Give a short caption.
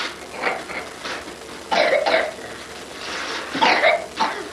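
A person coughing.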